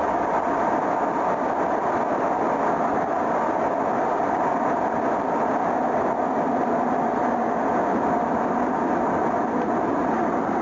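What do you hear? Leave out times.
Car driving along, heard from a camera mounted on the outside front of the car: steady rushing wind and tyre-on-road noise.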